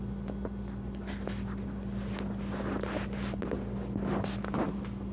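Handling noise of a phone being turned around and moved: scattered sharp clicks and short rustles, over a faint steady hum.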